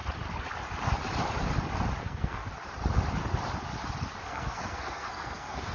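Wind buffeting the microphone over a steady rush of water along the hull of a Hunter 356 sailboat under way.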